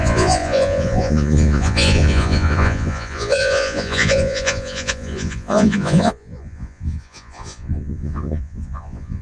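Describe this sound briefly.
Bells on a herd of cattle clanking, mixed with animal sounds.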